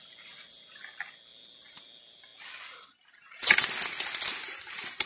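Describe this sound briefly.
A live fish flapping and slapping against the inside of a plastic bucket.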